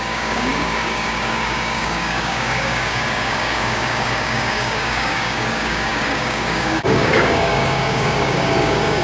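Steady rushing and splashing of water from the pool's bowl fountains pouring into the pool, with a brief break about seven seconds in before it carries on a little louder.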